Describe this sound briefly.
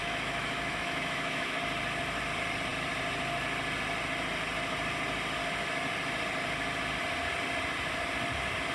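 Sandvik DT820 two-boom drilling jumbo running steadily while its boom is moved hydraulically.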